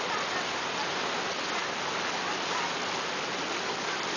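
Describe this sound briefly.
Floodwater rushing and churning in a steady loud wash as a bus ploughs through a flooded street, pushing up a wave alongside.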